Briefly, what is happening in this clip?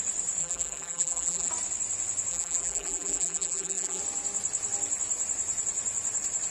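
An insect, most likely a cricket, trilling in one continuous, steady, high-pitched trill.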